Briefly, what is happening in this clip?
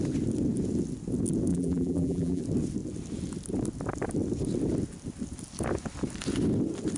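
Bicycle tyres rolling over snow: a loud, continuous low rolling noise with scattered clicks and rattles from the bike.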